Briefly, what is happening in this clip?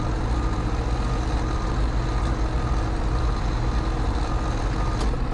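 New Holland backhoe loader's diesel engine running steadily, heard from inside the cab.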